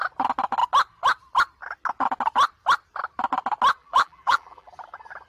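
White-breasted waterhen (ruak-ruak) calling, a fast run of short harsh croaking calls, about four a second, that thins out and grows fainter near the end.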